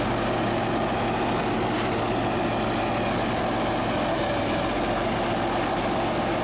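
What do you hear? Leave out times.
1977 Caterpillar D8K crawler dozer's six-cylinder diesel engine running steadily, a loud even drone that stays unchanged throughout.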